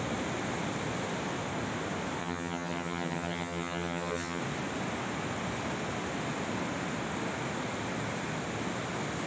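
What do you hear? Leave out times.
Steady rushing of the fast glacial Bhagirathi (Ganga) river running over a boulder-strewn bed.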